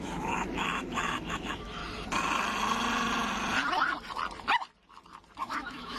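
Small black-and-tan dog growling in a long run of grumbling noises, breaking off about four and a half seconds in.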